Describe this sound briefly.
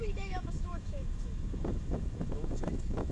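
Loud wind buffeting the phone's microphone through an open car window while driving, a steady low rumble with scattered thumps.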